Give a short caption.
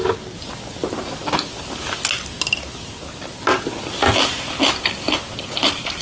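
A person chewing and biting crunchy food close to the microphone.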